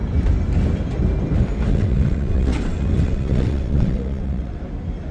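Hong Kong double-deck electric tram running along its track: a steady low rumble with a run of clacks and knocks from the wheels in the middle, easing off slightly near the end.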